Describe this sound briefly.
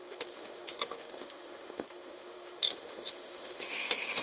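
Food frying in a nonstick pan, with sharp taps and scrapes of a silicone spatula as chopped onion is stirred in hot oil.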